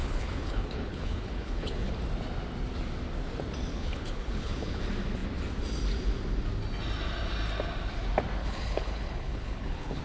Paris, Saint Ambroise Church, end of a Mass
End of a Mass, inside church. Footsteps leaving.